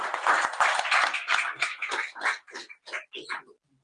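Audience applauding, the dense clapping thinning out to a few scattered claps near the end and then stopping.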